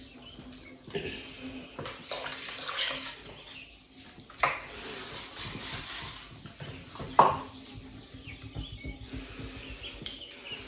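Wet porcelain clay being centered and coned up by hand on a spinning electric potter's wheel: a wet swishing and squelching of hands through the slurry over the steady hum of the wheel motor, with a couple of sharper wet squelches, the loudest about seven seconds in.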